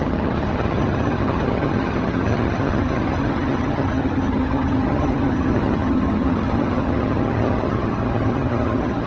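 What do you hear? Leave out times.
Tanker ship's engine-room machinery running: a steady, loud, deep hum with constant machine noise over it.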